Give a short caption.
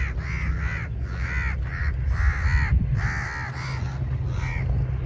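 Crows cawing.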